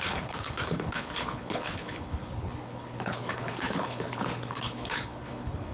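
Irregular light clicks and crackles right at the microphone, like handling noise, in two spells: one over the first two seconds and another from about three to five seconds in.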